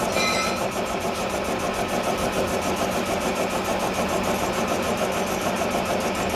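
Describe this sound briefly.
Metal lathe running while a cutting tool faces a rusty iron workpiece, a steady machine noise of the turning spindle and the tool cutting steel.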